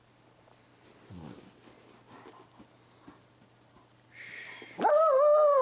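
Puggle howling: after a few faint low sounds, a loud howl starts near the end, rising sharply and then holding its pitch. It is her protest at being told to do tricks.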